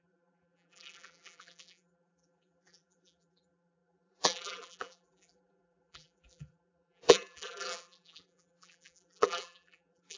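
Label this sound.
spoon and bowl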